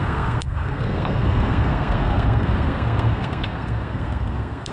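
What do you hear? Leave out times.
Wood bonfire in a metal fire bowl crackling, with sharp pops of burning wood over a steady low rumble.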